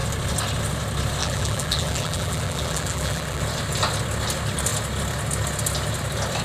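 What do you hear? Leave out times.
Tractor's diesel engine running steadily under load as it pulls a trenching machine digging through sandy soil, with a few light clicks over the drone.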